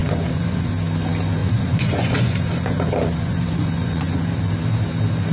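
Cut long beans dropped by hand into a pan of simmering yellow broth, with a brief rustle and splash about one and a half seconds in and a click near the end, over a steady low hum.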